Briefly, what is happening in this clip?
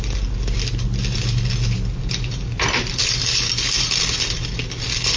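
Large chain rings clinking and jingling against each other as a chain of interlinked rings is handled and taken apart, in many small irregular clicks.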